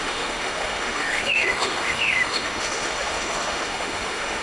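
Steady rushing noise like a flowing stream, with two short bird chirps about one and a half and two seconds in.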